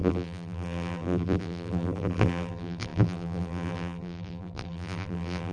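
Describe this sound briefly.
Sewer inspection camera's push cable being pulled back out of the line.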